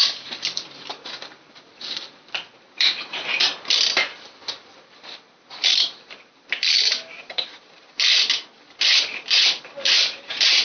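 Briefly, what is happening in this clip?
Hand tools on a spark plug: a ratchet wrench with a spark-plug socket and extension clinking and scraping against metal.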